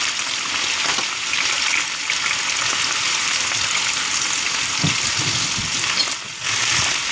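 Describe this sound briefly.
Chicken wings, green peppers and onions sizzling in a frying pan: a steady crackling hiss with scattered sharp clicks of stirring against the pan.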